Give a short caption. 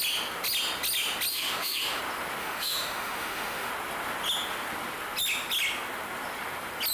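Javan myna giving short, sharp calls over and over, sometimes in quick runs, over a steady hiss of rain sound.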